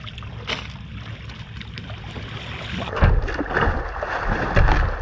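Wind and water at a boat's side, then from about three seconds in a hooked mahi-mahi splashing and thrashing at the surface as it is gaffed beside the boat.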